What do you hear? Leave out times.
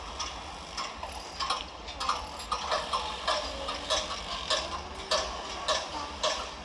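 Construction-site clatter.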